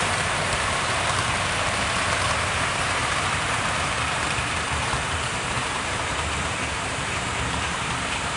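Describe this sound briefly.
00 gauge model trains running on the layout: a steady whirring rush of small electric motors and wheels on the track.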